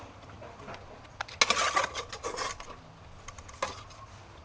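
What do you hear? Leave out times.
Dried red chillies and other ingredients dropped by hand into a mortar.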